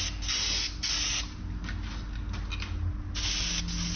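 Aerosol spray can spraying paint in several short hissing bursts with brief gaps between them. The can is running low.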